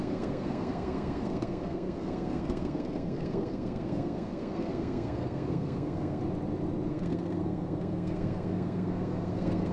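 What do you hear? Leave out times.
A car driving along a road, heard from inside the cabin: a steady rush of road and engine noise.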